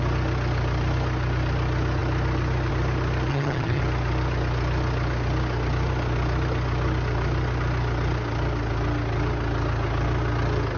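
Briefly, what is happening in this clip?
Mahindra 415 DI XP Plus tractor's 42 hp diesel engine running steadily as the tractor drives through flooded mud, with water splashing off the front wheels.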